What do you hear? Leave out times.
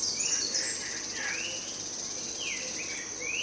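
Forest ambience: a steady high-pitched insect drone, with birds calling over it in bouts of short rising whistled notes and fast trills.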